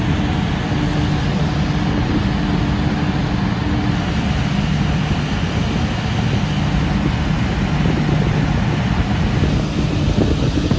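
Steady low rumble and hum of the ferry Excellent's on-board machinery, heard from the open deck, with wind buffeting the microphone.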